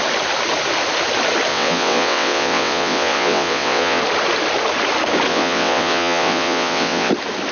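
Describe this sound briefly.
Creek water rushing steadily over a rocky riffle, with a few faint clicks scattered through it.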